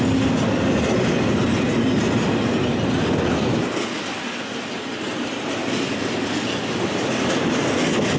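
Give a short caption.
Freight train rolling past at close range.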